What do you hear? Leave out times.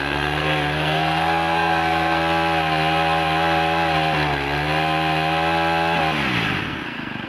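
Honda GX25 four-stroke brush-cutter engine revving.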